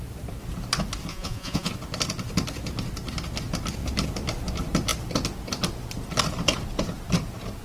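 Hand screwdriver turning a brass terminal screw on an electrical receptacle to tighten it down on a wire loop. It makes a string of small, irregular metal-on-metal clicks and ticks.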